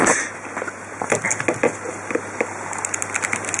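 Fingers handling a Nokia 1100's plastic body and BL-5C battery, making faint scattered clicks and small scrapes as the battery is worked out of its compartment. A short rush of noise comes at the start.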